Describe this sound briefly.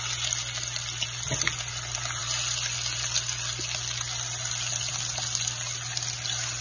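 Hot oil sizzling steadily in a nonstick frying pan as raw meatballs are set in one by one, a fine crackly hiss with a few soft knocks. A steady low hum runs underneath.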